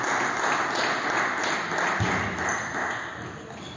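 Table tennis ball served and played in a rally: sharp clicks of the ball on the bats and the table, with a low thud about two seconds in. Underneath is a dense murmur of hall noise that dies down about three seconds in.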